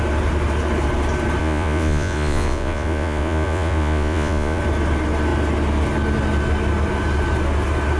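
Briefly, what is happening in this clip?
Interior sound of a moving Stagecoach bus: a steady, loud low engine drone with road and body noise.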